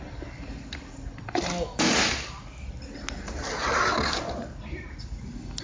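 A plastic water bottle flipped and landing hard on a tile floor about two seconds in: one loud smack that dies away quickly, followed by a couple of small knocks.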